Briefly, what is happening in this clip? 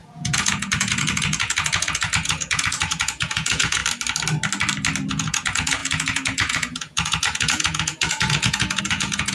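Typing on a Leaven K620 60% mechanical keyboard: a fast, continuous patter of key clicks.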